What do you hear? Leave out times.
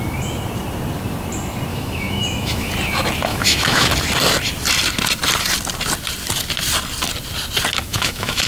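Hands handling the pieces of a small wooden model boat.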